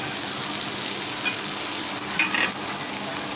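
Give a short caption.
Cabbage and carrot sizzling softly on a hot teppanyaki steel griddle.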